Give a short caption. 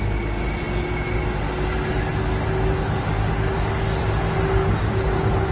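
Evening outdoor ambience.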